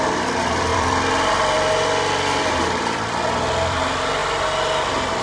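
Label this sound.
truck engine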